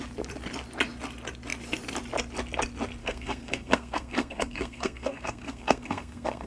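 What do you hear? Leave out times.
Close-miked chewing of crispy seasoned fried chicken.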